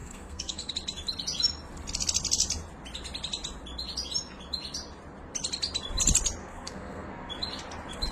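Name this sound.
goldfinch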